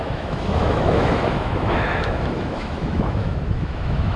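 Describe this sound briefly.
Surf washing up the sand and over a beached striped bass, with wind buffeting the microphone.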